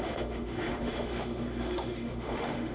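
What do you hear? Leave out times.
Handbags being handled.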